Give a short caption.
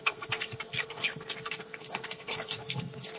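Close-up eating sounds: wet chewing, lip-smacking and many small mouth clicks as a person eats spiced rice and fried fish by hand. A faint steady hum sits underneath.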